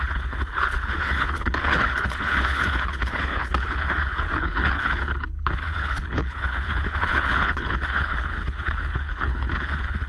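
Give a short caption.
Cross-country skis gliding and scraping along set classic tracks in snow, a steady rushing hiss with a low rumble, heard through a camera mounted on the ski itself.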